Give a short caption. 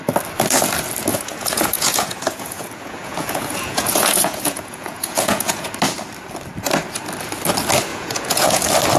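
Stiff clear plastic blister packaging being handled and pulled open, crinkling and crackling in irregular bursts.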